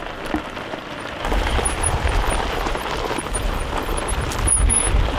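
Fat tyres of an off-road wheelchair built from two e-bikes rolling over a gravel trail, a steady noisy hiss, with a single click about half a second in and a low rumble from about one and a half seconds in.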